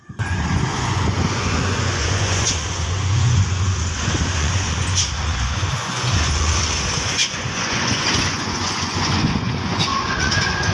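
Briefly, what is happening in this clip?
Heavy diesel vehicles passing on a highway: a bus and a cargo truck, with a steady low engine rumble and tyre noise.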